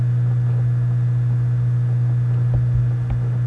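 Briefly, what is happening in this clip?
A steady low electrical hum runs throughout.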